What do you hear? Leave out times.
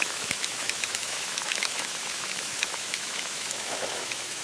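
Snow falling on dry reeds, bare branches and open marsh water, heard as a steady fine hiss like light rain with many small scattered ticks.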